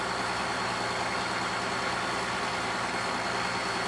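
Boat engine running steadily, with an even rushing noise over it.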